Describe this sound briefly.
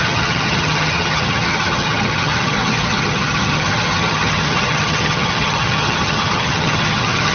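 New Idea 705 Uni System forage harvester chopping corn silage under load: a steady engine drone with a constant low hum over a dense rush of machine noise.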